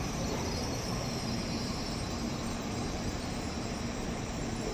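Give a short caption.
N700A Shinkansen train running slowly into the station.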